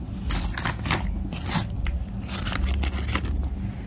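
Plastic bag crinkling and rustling as it is handled, in several short rustles about a second apart, over a low steady hum.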